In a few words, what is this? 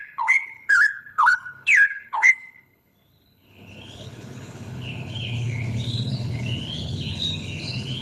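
bulbul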